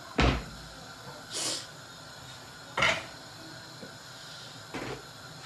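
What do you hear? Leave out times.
Irregular sharp knocks and clicks, about a dozen, over a low steady hiss.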